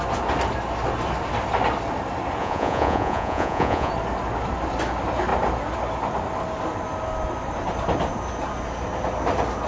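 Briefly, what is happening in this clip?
Tokyo Metro 10000 series electric train running.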